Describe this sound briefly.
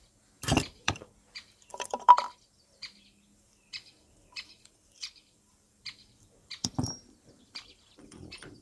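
Metal hand tools clinking and tapping against scooter engine parts (the aluminium crankcase and the kickstart gear and ratchet) during assembly. Irregular small clicks, with a few louder sharp knocks, one of which rings briefly.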